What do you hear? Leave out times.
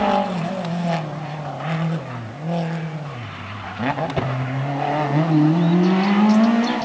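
F2000-class rally car engine, naturally aspirated, revving hard at full throttle. Its pitch climbs through the gears several times, dropping back at each shift and each lift for the bends.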